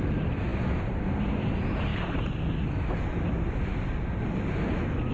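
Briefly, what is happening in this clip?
Jet ski engine running steadily at speed.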